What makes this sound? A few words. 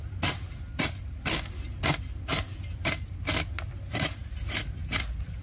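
cutting tool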